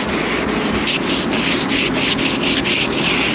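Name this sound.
scrubbing sponge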